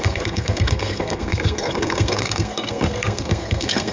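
Silicone spatula stirring cooked rice in a metal pot, a quick irregular run of small clicks and scrapes against the pot.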